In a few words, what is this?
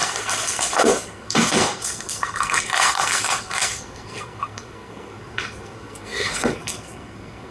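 card holder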